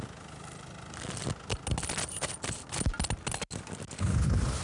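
A quick run of clicks, clinks and scrapes from a makeshift roadside barrier pole being handled and lifted, between about one and a half and four seconds in.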